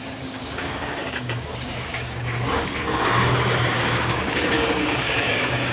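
A truck engine running steadily, with vehicle noise growing louder from about two and a half seconds in.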